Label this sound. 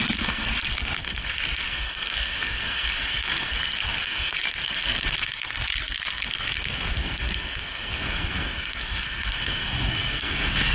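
dirt bike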